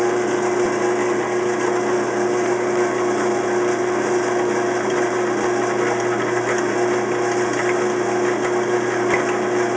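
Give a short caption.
Vintage 1950s Rockwell Delta drill press running with a steady hum while it drills mounting holes in small metal lamp-socket brackets.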